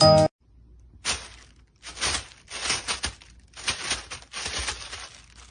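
A thin plastic bag crinkling and rustling in irregular bursts as a kitten walks and paws over it, starting about half a second in.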